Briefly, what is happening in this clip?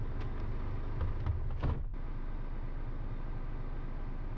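Scania truck's diesel engine running, a steady low drone.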